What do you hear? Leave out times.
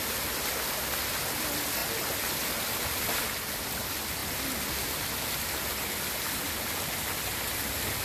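Many water jets of a dancing fountain falling back into their pool: a steady, unbroken rush of splashing water.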